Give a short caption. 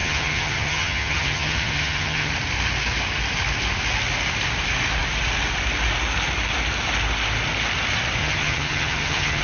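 Garden fountain: a vertical water jet splashing steadily down into a stone pool, a continuous even rush of falling water with a low rumble underneath.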